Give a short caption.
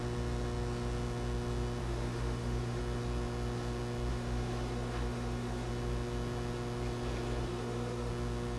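Steady electrical mains hum: a low, unchanging drone with a stack of evenly spaced higher overtones, with a few faint clicks.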